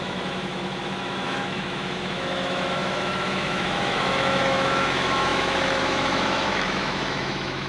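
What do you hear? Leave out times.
John Deere 2038R compact tractor's diesel engine running as the tractor moves past with its front loader.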